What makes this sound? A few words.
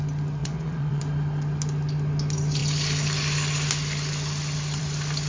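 frying pan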